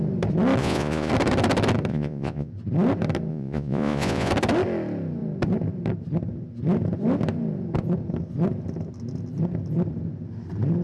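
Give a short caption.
Straight-piped BMW M62B44 4.4-litre V8 revved again and again in quick blips.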